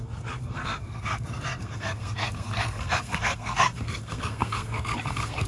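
American Bully dogs panting quickly and rhythmically, several breaths a second, over a steady low hum.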